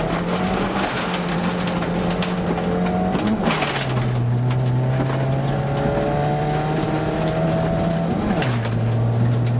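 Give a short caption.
Mk2 VW Golf rally car's engine heard from inside the cabin, pulling hard at high revs on a gravel stage.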